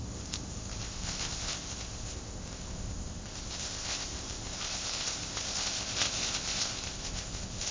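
Dry leaf litter rustling and crackling in irregular snaps as a nine-banded armadillo roots through it while feeding. The crackles come more often in the second half.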